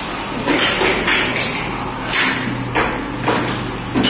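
Hands handling a new Realme 6 smartphone: a handful of short scrapes and rustles as it is turned over in the fingers.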